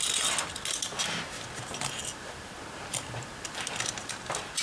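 Pliers and small tin-plate parts of a Schuco Examico 4001 toy car's steering mechanism handled on the bench: a light rustle, then a scattering of small metallic clicks, the sharpest near the end.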